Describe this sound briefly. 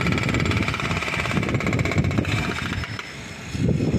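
Construction-site noise: machinery running with a rapid mechanical hammering, over irregular wind buffeting on the microphone.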